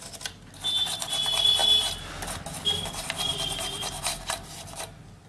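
A small stiff brush scrubbing back and forth over a computer motherboard, its bristles rasping on the circuit board in quick strokes, then stopping about five seconds in.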